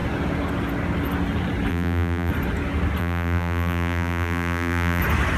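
Steady low rumble of background vehicle noise outdoors, with a faint steady hum through the first half.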